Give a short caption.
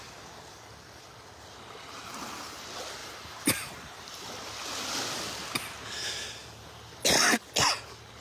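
A man coughing in short fits of two or three coughs.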